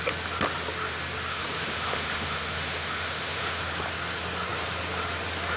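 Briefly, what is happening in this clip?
Steady high-pitched chorus of insects in the woods. A few sharp clicks break through it.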